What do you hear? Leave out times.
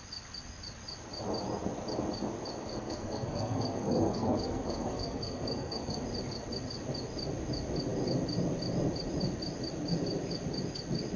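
Thunder rumbling.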